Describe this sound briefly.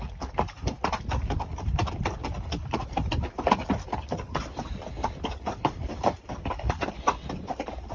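Hoofbeats of a gaited molly mule being ridden along a rocky dirt trail: a continuous, uneven run of hoof clicks and thuds.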